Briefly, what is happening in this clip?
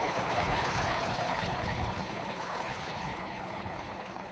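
Road traffic passing close by: a Mercedes-Benz coach goes past with its diesel engine running.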